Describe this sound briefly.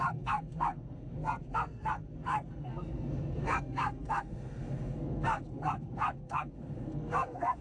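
Yorkshire terrier barking in alarm at the car wash noise.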